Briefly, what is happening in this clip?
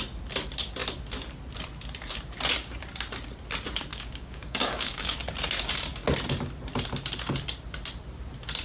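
Plastic packaging film on a drone's remote controller being picked at by fingers, crinkling and clicking in short, irregular crackles.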